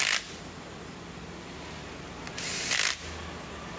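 Cordless drill-driver spinning in two short bursts, about a third of a second each, near the start and about two and a half seconds in, as it runs down the pump head bolts.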